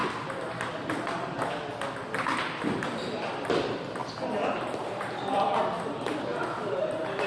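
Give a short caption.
Table tennis ball clicking off the paddles and the table in irregular rallies, with voices talking in the background.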